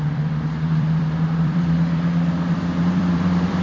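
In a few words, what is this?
vehicle engine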